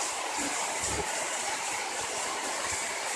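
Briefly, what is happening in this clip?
Heavy tropical rain pouring steadily onto a paved courtyard, a dense even hiss with scattered low knocks of drops landing close by.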